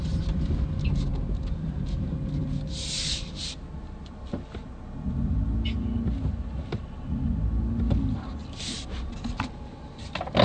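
Low engine and road rumble of a Ford Raptor's 3.5-litre twin-turbo EcoBoost V6, heard from inside the cab as the truck rolls along, swelling and easing twice. Two short hisses break in about a third of the way through and again near the end.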